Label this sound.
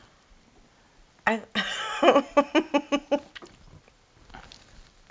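laughter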